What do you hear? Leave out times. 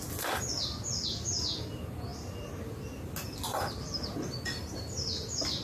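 Crunching bites into cu do candy, a peanut-and-molasses brittle pressed between crisp rice crackers.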